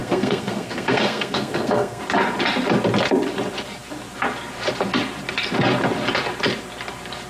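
Irregular knocks, taps and clatter, several a second, like objects being handled and knocked against in a room.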